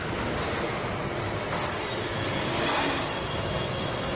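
Car assembly-line machinery noise: a steady mechanical drone with faint steady whines and short hisses about two and three seconds in.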